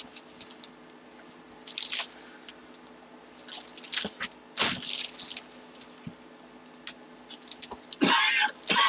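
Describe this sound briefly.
Clear plastic bag around a packaged jersey crinkling and rustling in short, scattered bursts as it is handled.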